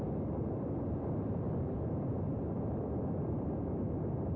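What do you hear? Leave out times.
Small electric RC airplane in flight: a steady rush of propeller and air noise with a faint, steady high whine from its motor.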